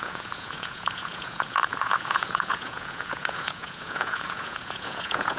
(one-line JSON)
{"title": "Cattle Point Tidal Pool Lekwungen Territory, Victoria, BC, Canada - ReciprocalListening-BarnaclePool", "date": "2020-07-16 09:15:00", "description": "Lekwungen lands and waters, the Salish Sea.\nListening for hidden sounds\nIntimate sounds\nOld sounds\nInside my body\nInside layers of rock\nAncestors\nUnder the water\nWater licking rock as the tide ebbs, low tide, no wind\nBarnacle casings.\nUnder the surface, though, life.\nRhythm of scurrying, eating, crunching.\nThe way language forms from these sounds\nGuttural gurgling wet unfolding.\nResonating from deeper in the chest.\nFrom below the feet\nFrom being encased in these rocks.\nChanging how I think of my speech.\nListening from the perspective of a barnacle.\nResponse to \"Reciprocal Listening\" score for NAISA WorldListeningDay2020\nRecorded with hydrophone pair.", "latitude": "48.44", "longitude": "-123.29", "altitude": "4", "timezone": "America/Vancouver"}